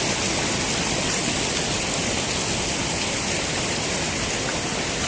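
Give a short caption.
River water rushing over rocks and small rapids, a steady, even rush.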